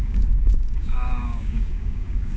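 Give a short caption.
Steady low rumble of a car's engine and road noise heard inside the cabin while driving.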